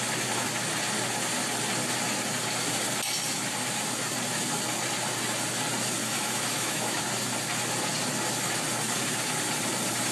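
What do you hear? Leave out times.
Coin-counting kiosk running as it counts a load of coins: a steady whir that starts at the outset, with four sharp clicks scattered through it.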